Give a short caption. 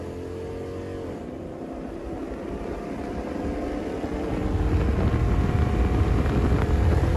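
Dodge Challenger R/T's HEMI V8.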